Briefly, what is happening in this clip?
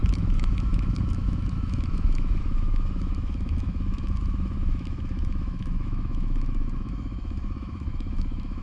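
Motorcycle engine running steadily while riding a dirt road, heard from the bike itself, with a dense crackle of wind and road noise.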